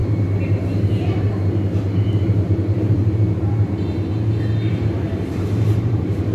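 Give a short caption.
Steady low machine hum, unbroken throughout, with faint background voices and occasional light clicks.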